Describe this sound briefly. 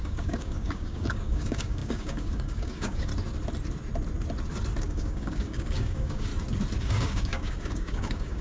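Mother dog licking and cleaning her newborn puppies while they suckle: scattered soft wet clicks of licking and sucking over a steady low rumble.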